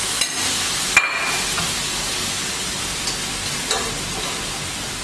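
Fish pieces and garlic sizzling in hot oil in a frying pan, the sizzle slowly dying down after the fish goes in. Two sharp clinks about half a second and just over half a second in, the second ringing briefly, then a few light clicks of a spoon stirring in the pan.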